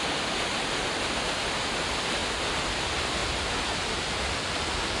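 Loud, steady rushing of a glacial meltwater waterfall cascading over rock. It cuts in suddenly just after the start.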